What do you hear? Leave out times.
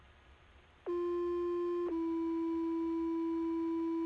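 Fire department two-tone pager alert over a scanner radio.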